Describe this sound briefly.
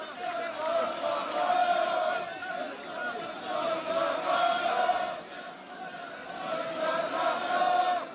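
A large crowd of marching protesters chanting slogans in unison.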